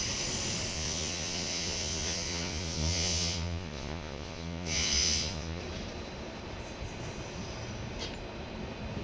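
Z20900 double-deck RER electric train running, heard from inside the carriage: a steady low rumble from the running gear, with a high-pitched metallic wheel squeal from the start to nearly three and a half seconds in and a short squeal again about four and a half seconds in.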